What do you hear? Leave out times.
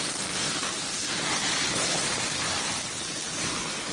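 Caul-fat-wrapped stuffed steak sizzling loudly on a grill grate over open flames, with a few sharp pops and crackles. A quieter hiss builds first.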